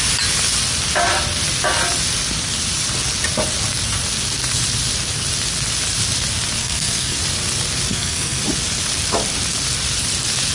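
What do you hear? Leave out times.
Sliced peppers and onions sizzling steadily on a hot Blackstone flat-top griddle, with scattered clicks of the metal spatulas.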